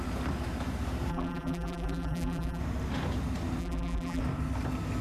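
Steady low drone of a fishing boat's engine running, with a few faint knocks and a louder thump near the end.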